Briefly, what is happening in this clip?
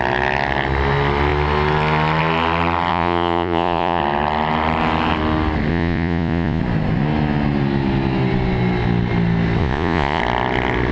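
Mini GP motorcycle engine heard from onboard, revving hard through a lap. Its pitch climbs as the bike accelerates out of each corner and drops away on braking into the next, over and over.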